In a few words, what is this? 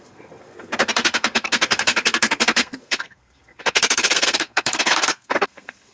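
power drill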